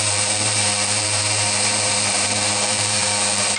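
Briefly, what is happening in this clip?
Pneumatic engraver's handpiece buzzing steadily as its graver chisels an outline into a polished metal Harley-Davidson engine cover.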